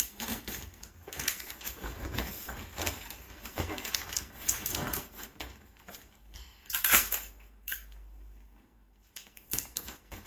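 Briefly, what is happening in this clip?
Wrapping paper crinkling and rustling as hands fold and press it around a large box, in uneven spells of crackling with short quiet gaps and a few sharper crackles.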